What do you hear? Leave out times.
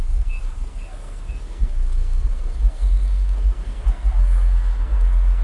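A 2010 Nissan Maxima running while stationary.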